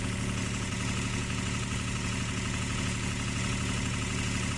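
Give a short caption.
Tractor engine running at a steady idle hum.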